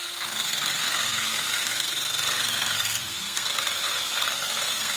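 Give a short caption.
Cordless drill spinning a non-wire abrasive brush inside an aluminum wheel's hub bore, scuffing off corrosion, with a steady high whine.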